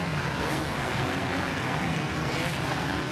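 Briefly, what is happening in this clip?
A pack of dozens of motocross and enduro bikes revving hard together as they climb sand dunes. It is a loud, unbroken mass of overlapping engines, with individual bikes' revs rising and falling through it.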